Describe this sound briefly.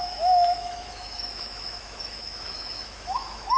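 A bird calling in short hooting notes, each starting sharply and falling into a held lower note, in groups of two or three repeated several times, over a steady high-pitched insect buzz that pulses regularly.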